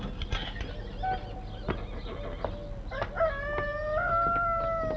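A rooster crowing once, faintly: one long call of about two seconds, starting a little past the middle and rising slightly in pitch. A few soft clicks and knocks come before it.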